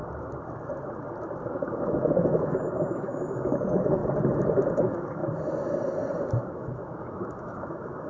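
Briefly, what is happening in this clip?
Muffled underwater noise through a camera housing, with a scuba diver's breathing.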